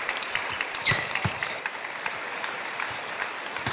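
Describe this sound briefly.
Arena crowd applauding a won point in a table tennis match: steady dense clapping.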